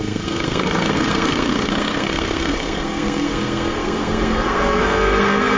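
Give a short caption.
Kawasaki Z250's parallel-twin engine under way, heard from the rider's seat, revving up through the gears several times.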